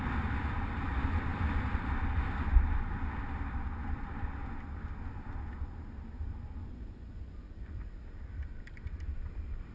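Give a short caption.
Wind and road noise from a moving bicycle, picked up by a bike-mounted GoPro HD Hero2: a steady low rumble of wind buffeting the camera under a hiss that dies away about four-fifths through.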